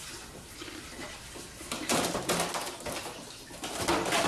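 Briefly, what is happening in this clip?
A baby cooing and squealing.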